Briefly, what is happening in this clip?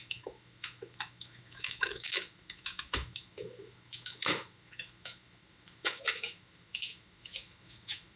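Plastic and metal parts of a Metal Composite Zeta Plus action figure clicking and snapping as its joints and panels are moved during transformation to Waverider mode. It is an irregular scatter of small sharp clicks.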